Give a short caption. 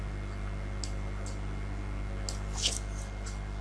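Scattered clicks of a computer mouse and keyboard while an on-screen selection is made, over a steady low electrical hum.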